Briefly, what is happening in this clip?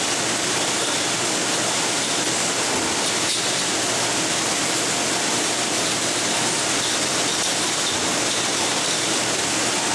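Steady din of factory machinery running, with a few light clicks scattered through it.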